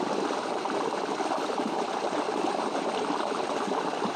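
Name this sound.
stream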